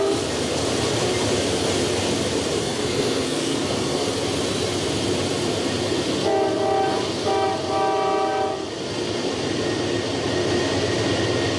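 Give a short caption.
Norfolk Southern intermodal freight train passing close by: the diesel locomotives' engines running and the cars' steel wheels clattering on the rails as double-stack container cars roll past.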